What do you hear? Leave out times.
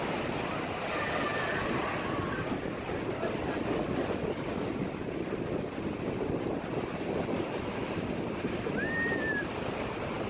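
Surf breaking and washing over a sandy beach, with wind on the microphone.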